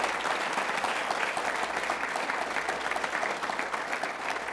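Audience applauding: many hands clapping together in a dense, steady patter that eases off slightly near the end.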